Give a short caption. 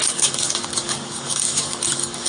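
A folded paper slip being taken out of a plastic cup and unfolded by hand: faint, scattered paper rustles and small crinkling clicks over a faint steady hum.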